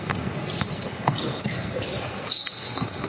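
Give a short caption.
Basketball dribbled on a hardwood court, with irregular bounces and sneaker squeaks.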